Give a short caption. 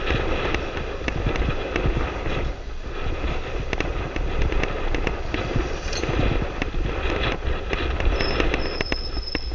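Dirt bike engine running at low speed, with many short crackles and a steady low rumble of wind on the camera microphone.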